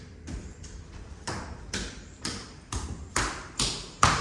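A steady run of sharp taps, about two a second, growing louder to a peak about four seconds in.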